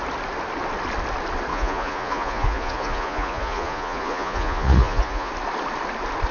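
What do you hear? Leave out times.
River water flowing steadily. A few low rumbles on the microphone break in.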